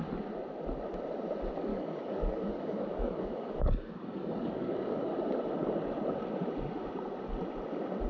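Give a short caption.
Creek water running and gurgling steadily.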